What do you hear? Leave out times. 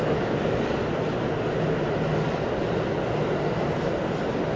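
New York City subway train running in an underground station: steady rumble and low hum.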